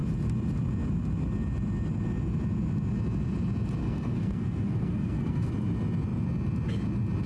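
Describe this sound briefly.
Boeing 737-800's CFM56-7B engines at takeoff thrust heard from inside the cabin during the takeoff roll: a steady deep noise with faint high whining tones over it, and a single click late on.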